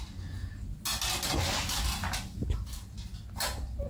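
Metal clinks and scraping as a penny farthing's steel frame is handled and fitted inside its large spoked wheel: a burst of scraping and rustling starts about a second in, with a sharp knock near the middle and another clink near the end.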